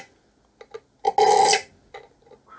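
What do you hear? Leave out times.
Triangular saw file rasping across the steel teeth of a dovetail saw being re-toothed, file held flat to shape the new teeth.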